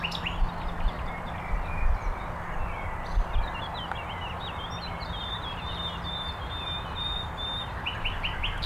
Strassengeräusch, Rhein und Vogelstimmen beim Isteiner Klotz